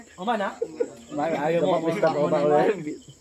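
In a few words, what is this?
crickets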